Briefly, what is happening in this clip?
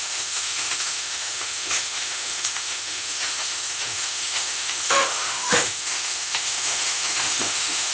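Chopped mustard greens sizzling in hot oil with browned onion in a kadai, stirred with a wooden spatula. A steady high hiss.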